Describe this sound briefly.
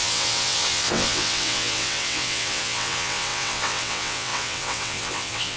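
Cola fizzing with a steady crackling hiss as it foams over a corroded car battery terminal, eating away the white corrosion.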